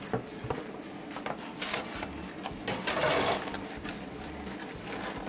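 Cardboard pizza box being handled and its lid folded shut: scattered light taps and rustles, with a louder scraping rustle about three seconds in.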